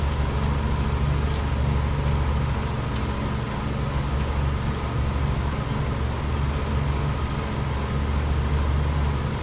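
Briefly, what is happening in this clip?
Steady mechanical drone made up of several constant hum tones, heaviest in the low range, running without change; a few faint clicks stand out above it.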